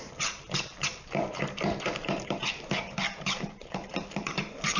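A utensil stirring guacamole in a plastic mixing bowl: irregular clicks, taps and scrapes, several a second.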